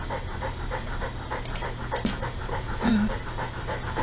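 A dog panting quickly and faintly, about three to four breaths a second.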